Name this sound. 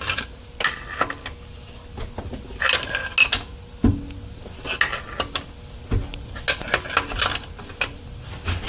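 hand tools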